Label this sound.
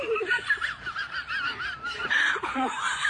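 laughter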